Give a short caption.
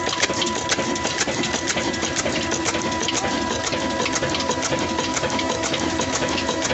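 Old black 26 HP desi diesel engine running steadily under load, driving a flour mill: a fast, even clatter of knocks over a steady mechanical hum.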